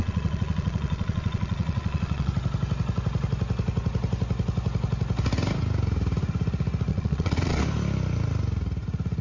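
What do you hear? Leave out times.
Honda GB350S's air-cooled single-cylinder engine idling through a Moriwaki aftermarket silencer.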